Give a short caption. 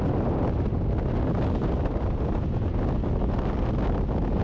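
Steady, loud rush of freefall airflow buffeting the camera microphone: the wind of a skydive in a linked formation.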